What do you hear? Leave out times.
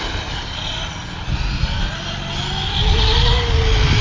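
Radio-controlled cars' motors whining as they lap a course, the pitch rising and falling again and again as they accelerate and brake. A low rumble sits underneath, with a few sharp jolts.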